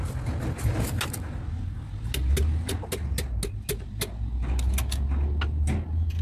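Irregular sharp metallic clicks and clinks of hand tools and a wrench working against a bare engine block and piston, clustered in the middle, over a steady low rumble.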